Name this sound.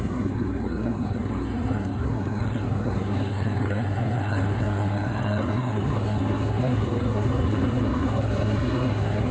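ATV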